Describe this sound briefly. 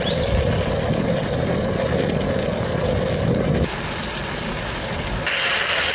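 Fish fillets and vegetables sizzling in sauce on a hot griddle, stirred with a wooden spatula.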